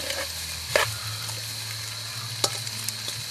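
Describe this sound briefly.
Food sizzling in a frying pan while boiled macaroni is tipped in from an aluminium bowl, with irregular sharp clicks and scrapes of a metal spatula against the bowl and pan.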